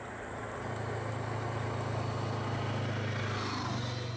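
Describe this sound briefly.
Road vehicle engines running close by, a steady hum that swells as vehicles pass, loudest a few times.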